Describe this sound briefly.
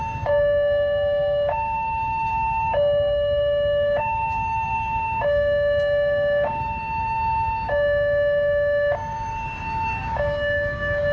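Railway level-crossing alarm sounding, the common two-tone type.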